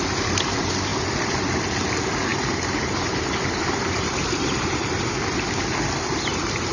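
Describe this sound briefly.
Jaquar outdoor spa (hot tub) running with its jets on: a steady rush of churning, bubbling water over a constant low machine hum.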